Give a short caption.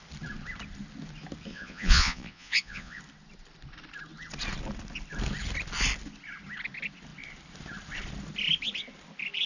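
A flock of collared finchbills chirping and chattering while feeding.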